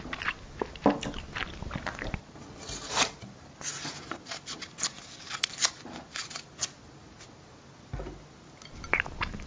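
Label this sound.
grater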